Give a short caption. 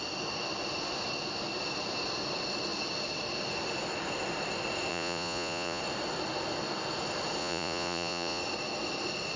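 F-16 Fighting Falcon's turbofan engine running on the ground with a loud, steady high-pitched whine over a rushing noise.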